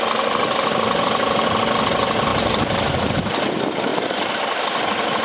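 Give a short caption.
Scania R400 hook-lift truck's diesel engine idling steadily.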